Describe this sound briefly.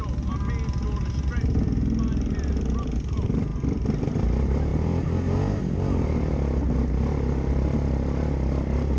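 ATV engine running continuously under the rider as it climbs a dirt trail, with a low steady drone whose loudness rises and dips with the throttle.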